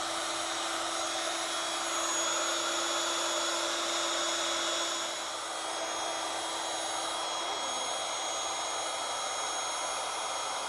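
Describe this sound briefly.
Small electric air pump blowing up a Wubble Bubble ball: the motor starts with a rising whine as it spins up.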